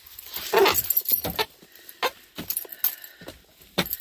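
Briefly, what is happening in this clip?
Scattered knocks and light metallic clinks of movement and handling among split firewood.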